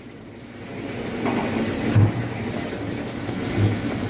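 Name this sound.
machine noise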